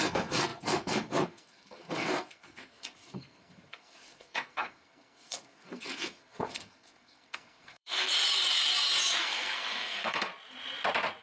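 A hand tool worked on plywood in quick back-and-forth strokes, about four or five a second, for the first second or so, then scattered knocks and scrapes. About eight seconds in, a louder steady noise lasts just over a second.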